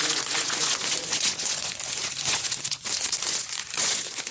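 Plastic bag of LEGO pieces crinkling as it is handled and pulled open, with dense crackles that are loudest near the start and about four seconds in.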